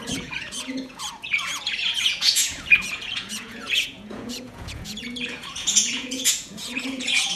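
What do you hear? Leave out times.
A flock of budgerigars chattering, with continuous overlapping chirps and squawks.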